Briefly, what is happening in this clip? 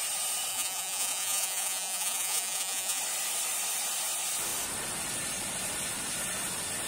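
Boeing CH-47 Chinook helicopter running on the ground: a loud, steady turbine whine over a dense roar.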